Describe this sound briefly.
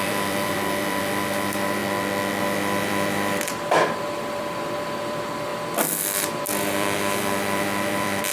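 Electric arc welding.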